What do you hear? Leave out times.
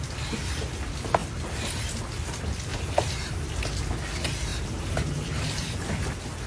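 Large kitchen knife slicing through a grilled steak.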